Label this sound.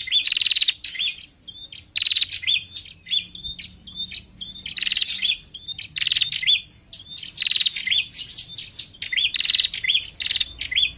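tailorbird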